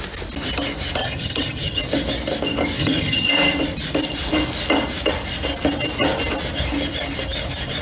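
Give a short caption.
A small wire brush scrubs rust off the metal parts of an old grease gun in quick, even strokes, in two long dense spells. Between them the strokes come separately and are broken by sharp knocks.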